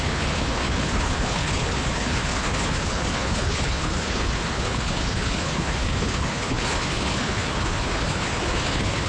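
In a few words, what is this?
waterfall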